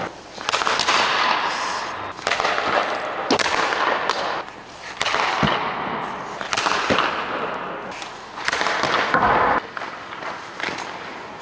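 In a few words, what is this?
hockey puck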